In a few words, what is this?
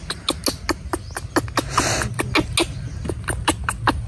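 monkey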